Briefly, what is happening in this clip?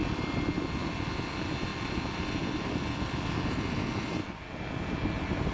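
Flylight PeaBee flexwing microlight's engine and propeller running steadily at climb power, mixed with rushing air.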